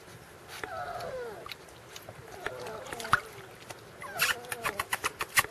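Five-week-old Weimaraner puppy whimpering in three short, high, wavering whines, followed near the end by a quick run of sharp clicks.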